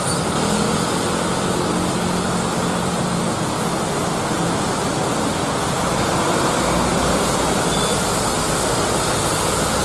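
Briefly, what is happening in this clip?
Steady road traffic noise with vehicle engines passing.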